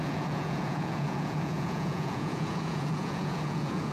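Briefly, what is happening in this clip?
A fire engine's heavy diesel engine running steadily.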